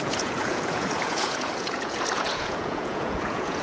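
Choppy sea water lapping and sloshing against a sea kayak's hull, a steady wash with small splashes.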